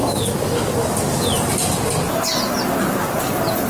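Small birds chirping now and then: short, high chirps and quick little whistles over a faint outdoor background.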